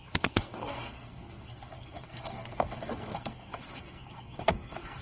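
Small plastic clicks and rattles of a wiring-harness connector being worked loose from the back of a Dodge Caravan instrument cluster: a quick run of clicks about half a second in, a few more around three seconds, and one sharp click near the end.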